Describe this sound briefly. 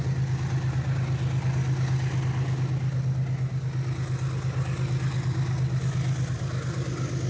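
Motorcycle engine running with a steady low hum, heard from the moving bike over a constant rushing noise.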